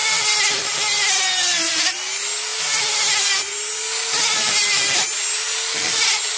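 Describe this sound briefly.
Flexible-shaft rotary tool running with a small sanding disc on carved wood: a steady motor whine that keeps dipping and recovering in pitch as the disc bears on the wood, over the rasping hiss of the sanding.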